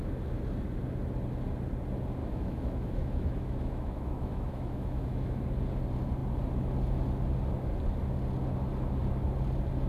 Campello, Alicante, Spain - (24 BI) Inside of a car on a highway
Recording of a car atmosphere with windows closed on a highway.
Recorded with Soundman OKM on Zoom H2n.
Comunitat Valenciana, España, 8 November 2016